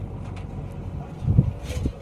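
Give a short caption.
Backhoe loader's diesel engine running steadily at work.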